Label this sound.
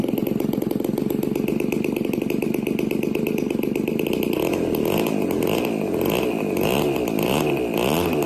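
model aircraft engine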